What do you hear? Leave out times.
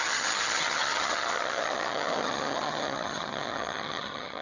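Jet engines of two drag racing cars, a loud steady rushing noise.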